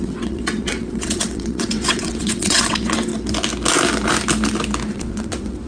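Foil trading-card pack wrapper crinkling as it is handled and opened, with cards being slid and handled; the crackles come in scattered bursts, loudest a little past halfway.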